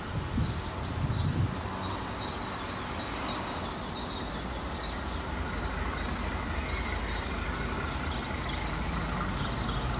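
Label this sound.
diesel locomotive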